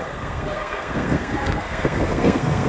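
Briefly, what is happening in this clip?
Wind buffeting the microphone outdoors: a low, uneven rumbling noise with no distinct event.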